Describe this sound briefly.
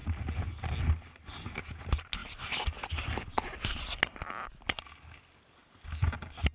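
Handling noise from an action camera being moved and set down in dry grass.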